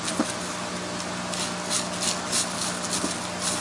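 Small stainless steel wire brush scrubbing the aluminium combustion chamber of a 2002 Yamaha YZ250F cylinder head: quick, irregular scratching strokes, thicker in the second half. Under it runs a steady low hum.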